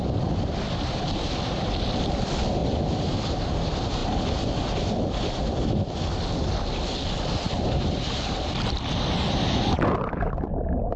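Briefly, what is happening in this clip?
Rushing whitewater and wind buffeting a wet action camera's microphone as a surfboard rides a breaking wave, a loud, steady rush.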